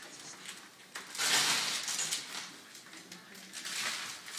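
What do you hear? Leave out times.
Fabric rustling and rubbing as a patient-lift sling and clothing are tugged and adjusted on a therapy bed, in several separate rustles.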